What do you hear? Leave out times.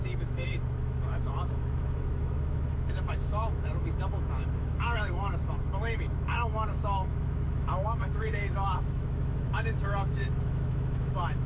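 A heavy truck's diesel engine droning steadily at cruising speed, heard from inside the cab.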